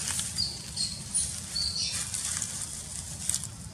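Dry leaves and grass rustling and crackling as a newborn macaque squirms on them against its mother. There are a few short, high-pitched chirps in the first two seconds.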